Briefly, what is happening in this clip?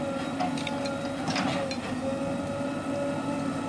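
JCB 3DX Super backhoe loader's diesel engine running steadily at a constant pitch as the backhoe arm digs, with a few short sharp clicks.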